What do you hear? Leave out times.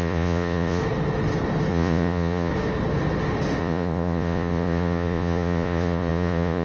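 Steady interior running noise of a Zhong Tong articulated city bus under way: low engine and road rumble with a steady high whine over it.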